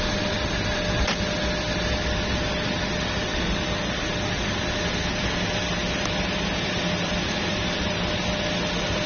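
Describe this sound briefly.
Airliner cabin noise while taxiing after landing: a steady hum of engines and cabin air with a low rumble from the wheels that eases off gradually.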